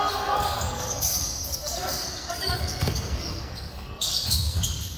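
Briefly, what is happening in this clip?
Basketball dribbled on a hardwood gym floor, with the voices of players and spectators echoing in the large gymnasium.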